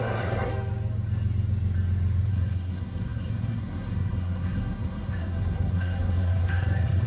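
A diesel locomotive's air horn ends about half a second in, leaving the loud, steady low rumble of diesel freight locomotives running. Brief high-pitched tones come and go near the end.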